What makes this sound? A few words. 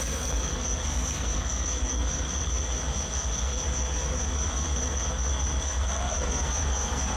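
cricket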